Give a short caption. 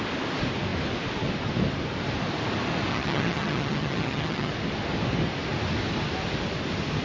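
Steady wind gusting across the microphone, mixed with surf washing onto a sandy beach.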